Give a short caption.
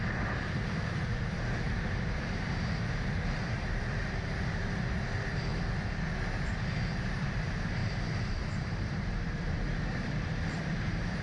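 Steady wind buffeting on the microphone over the running engine of a 2018 Sea-Doo RXP-X 300 jet ski (a supercharged Rotax three-cylinder) riding across choppy ocean water. The noise stays even throughout, with no change in engine speed.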